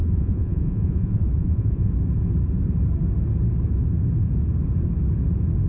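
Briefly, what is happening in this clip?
Steady low rumble of engine and airflow noise inside the cabin of a Boeing 767-300ER airliner on descent, heard from a window seat over the wing, with a faint steady hum above it.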